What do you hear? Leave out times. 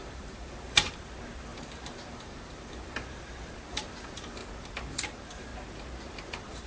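Scattered small metallic clicks and taps at uneven intervals as a steel pick and wrench work against the front housing of a rotary hammer, forcing a part into place.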